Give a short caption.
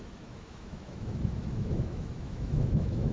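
Thunderstorm: rolling thunder rumbling in several low waves over a steady hiss of rain.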